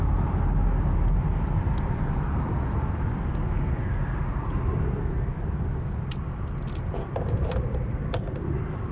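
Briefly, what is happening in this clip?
Shears cutting bait crab on a fiberglass boat deck: scattered sharp clicks and crunches, over a steady low rumble.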